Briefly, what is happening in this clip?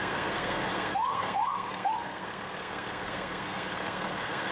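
Fire truck's engine running steadily under way, heard from inside the cab as a constant drone with a steady hum.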